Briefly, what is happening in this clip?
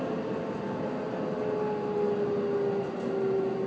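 Keihan electric train running, heard from inside the car: a steady rumble of wheels on rail under a motor whine that falls slowly in pitch as the train slows for the station.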